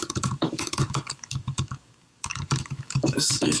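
Typing on a computer keyboard: a quick run of keystrokes, broken by a short pause about halfway through, as a line of code is entered.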